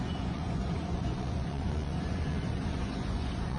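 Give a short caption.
Steady roadside traffic noise with a few short horn toots, over banana slices deep-frying in a large kadai of hot oil.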